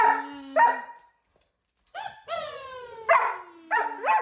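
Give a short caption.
A German Shepherd whining and howling in a string of bursts: drawn-out howls that slide down in pitch, mixed with short high yips. Each burst breaks off suddenly.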